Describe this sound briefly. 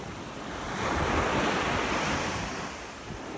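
Small ocean waves breaking and washing up the shore.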